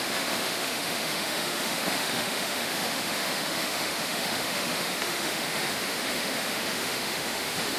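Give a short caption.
Flooding Boulder Creek: brown floodwater churning over a drop and through the trees, making a loud, steady rushing noise that does not let up.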